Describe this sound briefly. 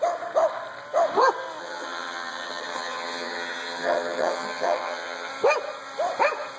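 Small radio-controlled speed boat's motor running with a steady whine that rises and falls in pitch as the throttle changes.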